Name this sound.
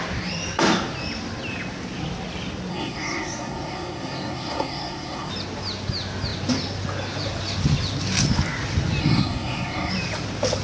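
birds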